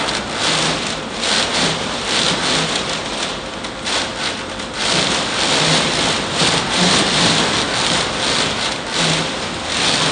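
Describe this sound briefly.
Full-scale traditional timber-frame wooden houses being shaken on an earthquake shake table: a continuous noisy rumble with rattling and creaking from the wooden frames, gradually dying down.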